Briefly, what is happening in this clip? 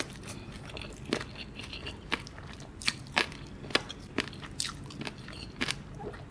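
Close-up crunching and chewing of crispy fried chicken, many sharp crunches in an uneven run.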